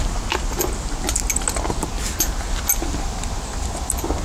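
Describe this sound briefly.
Light metallic clinks of a loose-ring snaffle bit and bridle fittings: a scattering of short, sharp ticks as the bit and cheek pieces are handled on the horse's head.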